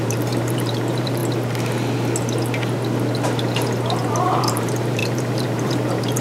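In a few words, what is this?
aquarium water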